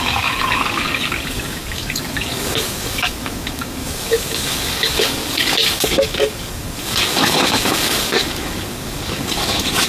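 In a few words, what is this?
pouring water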